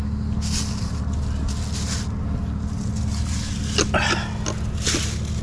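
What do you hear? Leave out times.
A steady low engine hum, with scattered clicks and a few short rustling noises over it.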